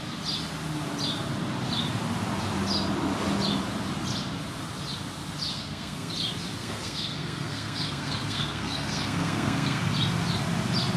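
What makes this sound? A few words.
bird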